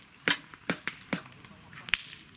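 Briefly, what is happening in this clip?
Wood fire crackling in a metal fire basket: a dozen or so sharp, irregular pops over a faint hiss.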